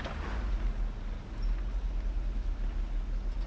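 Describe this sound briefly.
Jeep Wrangler Rubicon crawling over a rocky trail.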